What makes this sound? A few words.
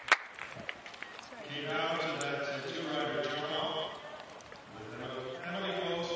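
tone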